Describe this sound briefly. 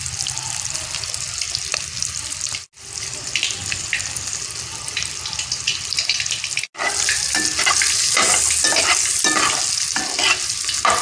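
Boiled eggs sizzling as they fry in hot oil in a nonstick pan, with a utensil scraping and clicking against the pan as they are turned.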